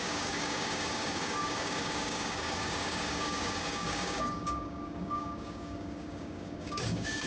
sparkasse, cash machine
Wed., 03.09.2008, 23:30
i discovered that there was no money left, so i've quickly decided to make a sound walk to the bankomat. here's where the walk ended.
Köln, 3 September 2008, 23:30